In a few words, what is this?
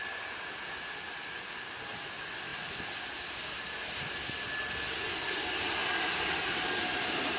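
jet engine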